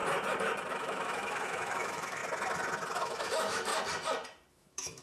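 Fine-toothed hand saw cutting through the shaft end of a Wittner Finetune violin peg in quick back-and-forth strokes, stopping about four and a half seconds in.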